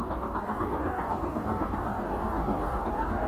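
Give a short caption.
Steam locomotive hauling a train and working hard as it approaches, with a steady heavy rumble of exhaust and running noise.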